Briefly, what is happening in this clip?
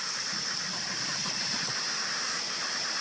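Airbus A320-family airliner's jet engines at taxi thrust: a steady high whine over a rush of engine noise, swelling briefly now and then.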